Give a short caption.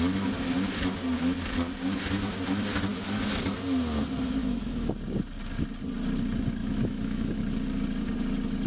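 Car engine running through its stock, unmodified exhaust tailpipe, idling steadily.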